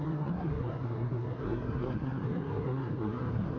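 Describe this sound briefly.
Steady road and tyre noise inside a car's cabin at highway speed.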